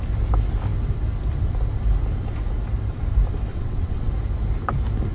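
Toyota 4Runner creeping along at low speed, a steady low rumble of engine and road noise heard from inside the cabin, with a few faint clicks.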